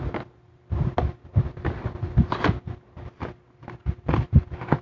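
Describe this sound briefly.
Cardboard figure box being handled and opened: the box is turned over, its flap opened and the cardboard insert slid out, giving irregular taps, knocks and short scraping rustles.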